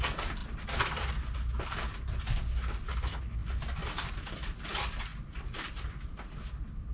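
Clear plastic bags holding banknotes rustling and crinkling as they are handled, in a continuous run of irregular crackles, over a low steady hum.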